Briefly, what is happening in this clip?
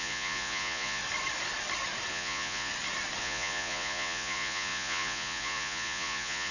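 Putzmeister A190 airless paint sprayer running.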